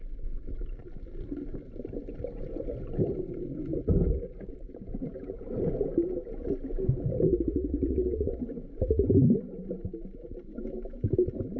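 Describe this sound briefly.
Muffled underwater sound picked up by a submerged camera.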